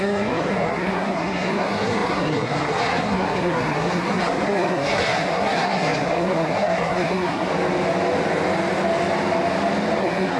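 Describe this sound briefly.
A pack of saloon stock cars racing, several engines running at once with overlapping pitches that rise and fall slightly.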